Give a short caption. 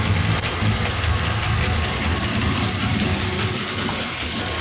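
A motorized Lego train running steadily around a plastic track: a continuous whir from its small electric motor and wheels.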